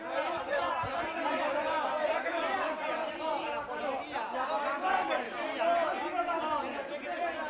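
Several voices talking over one another at once, a tangle of overlapping speech in an argument among bus passengers.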